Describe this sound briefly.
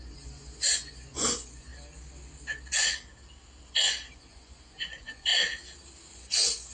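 A woman crying on a recorded jail phone call.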